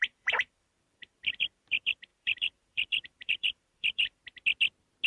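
Common quail calling. Near the start comes one three-note 'whit, wit-wit' phrase: a single note, then a quick double note. After that there is a steady run of short, high paired notes, about two pairs a second.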